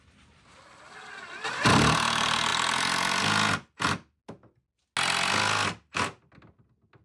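Cordless driver sinking screws into a wooden shelf. It builds up, runs steadily for about two seconds and stops, gives two short bursts, then runs again for under a second, followed by a burst and a few light taps as the screw seats.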